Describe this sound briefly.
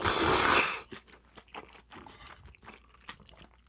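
Close-miked mouth sounds of eating spicy cold naengmyeon noodles.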